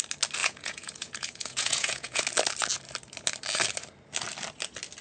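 A Yu-Gi-Oh! Maximum Gold booster pack being opened by hand: a dense run of crinkling and crackling of the wrapper that dies down about four seconds in.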